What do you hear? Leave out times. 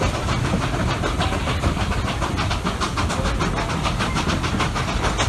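Narrow-gauge steam train running, heard from an open gondola car: a steady rush of wheels clacking on the rails and the K-36 steam locomotive No. 481 working.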